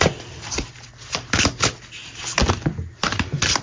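A deck of oracle cards being shuffled and handled by hand: about a dozen sharp, irregular clicks and snaps of card edges.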